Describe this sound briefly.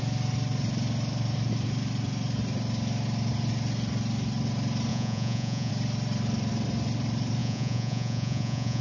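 A small engine running steadily at idle, with an even low hum that holds the same pitch throughout.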